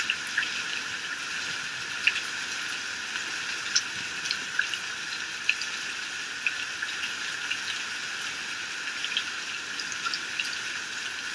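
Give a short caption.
Heavy rain falling and pouring off a roof, a steady hiss with frequent sharp drop hits scattered through it.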